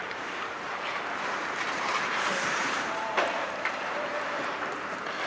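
Ice hockey practice rink sound: skate blades scraping and carving on the ice as a steady hiss, with one sharp puck impact about three seconds in.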